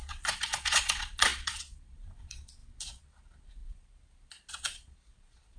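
Small screwdriver backing out the screw that holds a laptop's hard drive in its bay: a quick run of light clicks and ticks for about two seconds, then a few scattered clicks.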